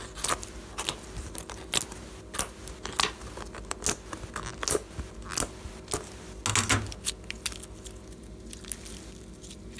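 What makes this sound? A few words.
fingernails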